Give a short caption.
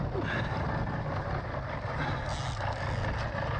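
Steady rumble of a boat under way at trolling speed: the engine running, with water rushing along the hull and wake.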